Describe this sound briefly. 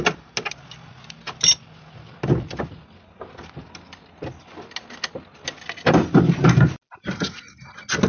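Irregular metallic clinks and rattles from a socket and bar being worked on the strut top-mount nuts, with a few louder clatters.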